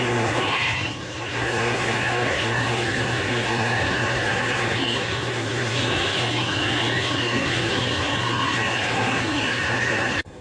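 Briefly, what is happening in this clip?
Electric dog-grooming clippers running with a steady hum, cutting a Yorkshire terrier's coat.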